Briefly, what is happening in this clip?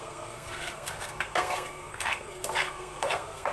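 Metal spatula scraping and stirring a thick peanut butter mixture in a steel pan, in irregular rasping strokes with clicks against the pan.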